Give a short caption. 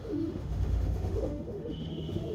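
Satinette fancy pigeons cooing in a loft, low wavering coos repeating and overlapping.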